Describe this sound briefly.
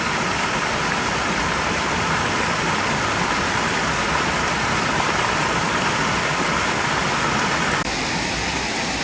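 Many fountain jets splashing into a pool.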